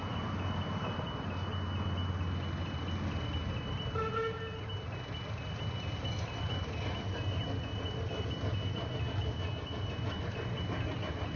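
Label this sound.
steam whistle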